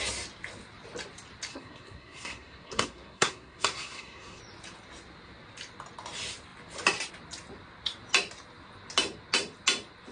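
A metal spoon clinking and scraping against a steel plate of rice during a meal, in short irregular clinks with a longer scrape about half a second in.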